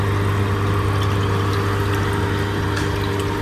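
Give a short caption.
Reef aquarium's circulation and return pumps humming steadily, with water trickling and splashing through the tank's plumbing.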